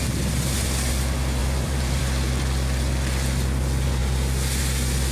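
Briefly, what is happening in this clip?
Fire hose stream spraying onto a burning fuel spill: a steady rush of spray over a low, steady engine hum, with wind buffeting the microphone.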